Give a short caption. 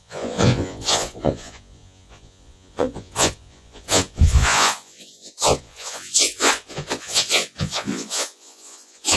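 Hands kneading and squeezing glossy slime, giving irregular sticky pops, clicks and squelches in quick clusters with short pauses between.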